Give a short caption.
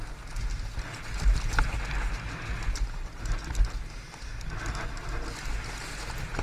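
Haibike Sduro FullFat Six fat-tyre electric mountain bike descending a rough dirt and rock trail, heard close from a camera on the rider: tyres rolling over the ground with constant irregular knocks and rattles from the bike, over heavy low thumping.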